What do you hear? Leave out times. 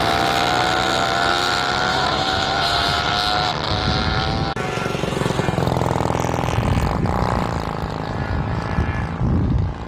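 Vintage racing motorcycles passing one after another on a race track in practice. Their engine notes climb again and again as the riders accelerate through the gears.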